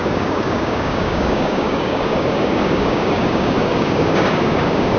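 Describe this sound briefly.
Rushing river water, a steady whitewater roar that grows slowly louder.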